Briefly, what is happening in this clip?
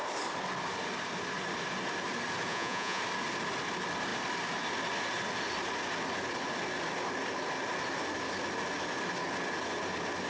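CP passenger train running at speed on a winding track, heard from on board.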